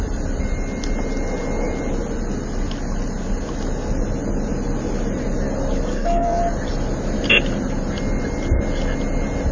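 Steady low rumble of a running patrol car heard from inside its cabin, with a short beep about two-thirds of the way through and a faint click just after it.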